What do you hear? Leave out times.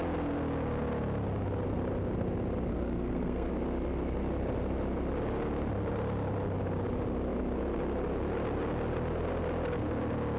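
Hyosung GT650's 647 cc V-twin engine running while the motorcycle rides in traffic, with wind and road noise.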